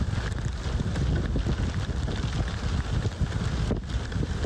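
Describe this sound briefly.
Strong gusting storm wind blowing hard across the microphone, a loud, constant rush with heavy low buffeting that swells and eases, as a dust storm drives sand across open ground.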